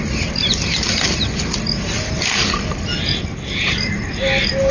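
Leafy weed stems rustling and snapping as they are picked by hand, with a few sharp snaps; the loudest comes about two and a half seconds in.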